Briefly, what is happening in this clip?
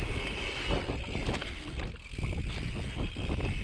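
Mountain bike being ridden over rough ground.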